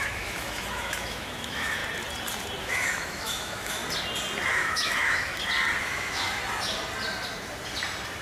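Crows cawing again and again, a short harsh call every second or two, with smaller birds chirping in between.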